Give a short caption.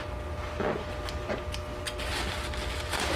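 Scattered small crinkles and clicks from a plastic bubble-wrap bag being handled.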